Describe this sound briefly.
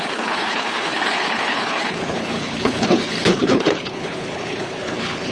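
A motor running steadily.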